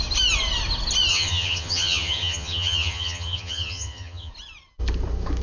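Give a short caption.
Birdsong.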